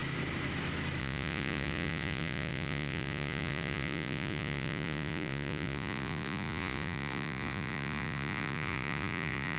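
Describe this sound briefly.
Komatsu GD655 motor grader's diesel engine running steadily as the grader works its blade through loose dirt.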